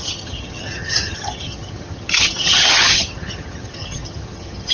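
Lower leaves being stripped off tomato plants: a few faint sharp snaps, the clearest about two and a half seconds in, followed by a brief rustle of foliage.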